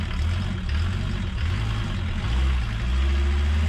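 Mercedes-Benz OM617 five-cylinder diesel running under load in a moving MB 407 van, heard from inside the cab with the engine cover off. The engine note dips briefly about two and a half seconds in, then runs steady again.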